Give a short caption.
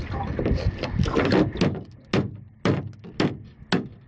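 A knife blade scraping and prying against shell.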